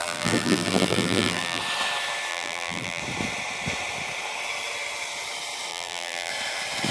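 A 15-year-old 7.2-volt cordless drill used as an outboard motor, running steadily with a whine as it spins an old trolling-motor propeller in the water. There are a few low rumbling bursts about a second in.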